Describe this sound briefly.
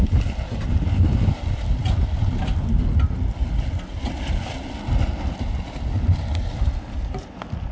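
Wind buffeting the microphone outdoors: an uneven low rumble that swells and drops, with scattered light taps and knocks over it.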